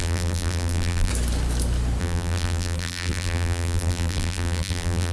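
Tin foil crinkling as it is handled and folded, in scattered small crackles with one louder rustle about two and a half seconds in, over a steady low hum.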